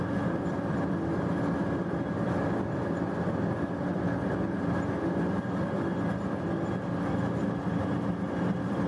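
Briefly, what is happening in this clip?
Harvester running steadily as its belt pickup feeds in a windrow of dry grass, heard from inside the cab: an even machine drone with a thin high whine over it.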